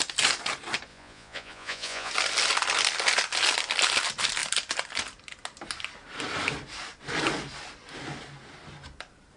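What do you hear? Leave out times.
Blue stencil vinyl being peeled off a painted wooden board and crumpled by hand: a crackling, crinkling rip full of small ticks that comes and goes, with a few short quieter spells.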